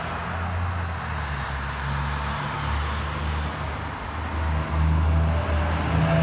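Road traffic, with cars driving along the street, picked up by a smartphone's built-in microphone. The low rumble grows louder about four and a half seconds in as a car comes closer.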